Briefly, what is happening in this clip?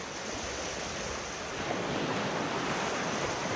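Ocean surf.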